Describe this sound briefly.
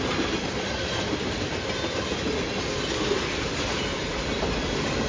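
Freight cars of a Norfolk Southern train rolling past, steel wheels clacking steadily over the rail joints, with brief wheel squeals.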